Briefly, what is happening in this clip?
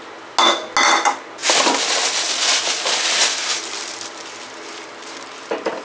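Kitchen dishes and utensils clinking and knocking.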